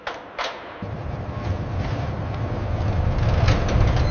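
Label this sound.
machinery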